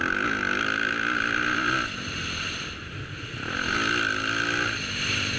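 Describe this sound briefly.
Motocross dirt bike engine, heard from on board, ridden hard round a track.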